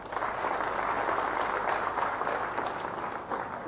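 Audience applauding after a speech, a dense patter of many hands clapping that swells just after it begins and fades out near the end.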